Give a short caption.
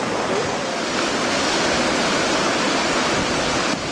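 Muddy flash flood surging down a dry desert riverbed: a steady, loud rush of churning water, with wind on the microphone.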